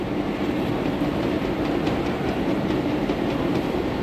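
Steady low hum with a few faint light clicks of a plastic colander being handled over a metal pot.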